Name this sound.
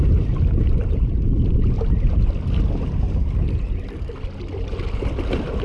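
wind noise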